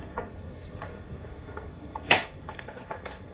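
A duster being wiped over a whiteboard: faint rubbing and small taps, with one sharp click a little past two seconds in.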